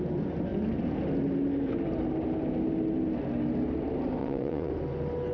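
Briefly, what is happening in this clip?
Takeuchi TL250 compact track loader running under load, heard from the cab: steady engine hum with a hydraulic whine that steps and glides in pitch as the bucket is raised, curled and lowered to spread fill dirt.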